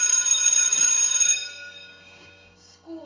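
School bell ringing loudly for about two seconds, then dying away: the bell for the end of the school day.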